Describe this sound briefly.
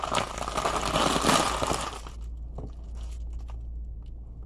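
A sneaker stomping on a sealed bag of chips.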